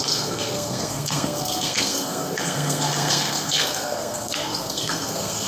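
Close-miked eating sounds: wet mouth smacks and irregular clicks of someone chewing noodles and rice.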